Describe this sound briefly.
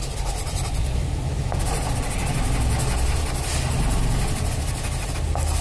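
Colored pencil scratching on paper while shading in small strokes, faint and steady, with a few light taps.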